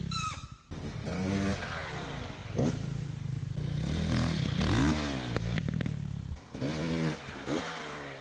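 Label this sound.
motorcycle engine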